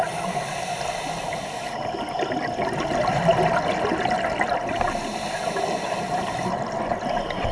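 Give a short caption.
Scuba regulator breathing heard underwater.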